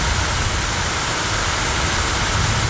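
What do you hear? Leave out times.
Steady hiss of heavy rain falling.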